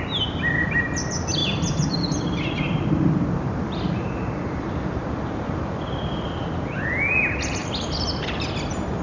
Av. Camille Flammarion, Toulouse, France - Jolimont 02
ambience Parc 02
Captation ZoomH4n
France métropolitaine, France